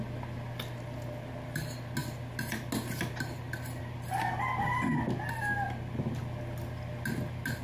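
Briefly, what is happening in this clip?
Fork clinking and scraping against a ceramic plate while eating noodles.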